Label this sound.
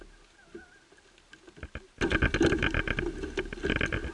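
kayak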